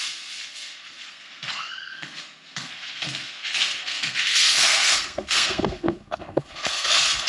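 Paper bag and aluminium foil rustling and crinkling as they are handled, with sharp crackles, loudest about five and a half seconds in.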